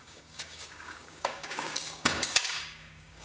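Sharp metal clanks and knocks from the stripped-down tracked snowblower chassis being handled on a concrete floor: one a little under one and a half seconds in, then two close together about a second later.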